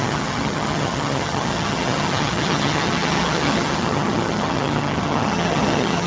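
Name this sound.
traffic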